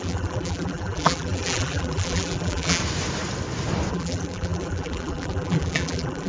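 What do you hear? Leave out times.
Sea bass fillets frying in oil in a pan: a steady sizzle with scattered crackling pops.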